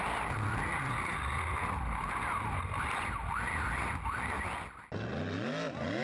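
Onboard a racing powerboat at speed: a loud rush of wind and water spray with the engine beneath it. About five seconds in, the sound cuts to a race boat's engine heard from the bank, its pitch rising and falling twice.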